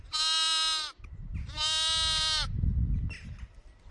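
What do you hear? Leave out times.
Domestic cat meowing: five drawn-out meows that rise and fall in pitch, the last two loudest.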